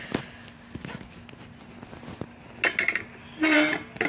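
A few light clicks and taps of a knife against a plastic cutting board while a bass is being filleted. Near the end come two short bursts of a voice.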